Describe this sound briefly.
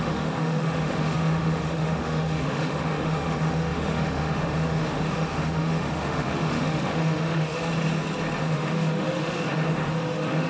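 Scotchman cold saw running with a steady low hum as its blade cuts through 2-inch square metal tube.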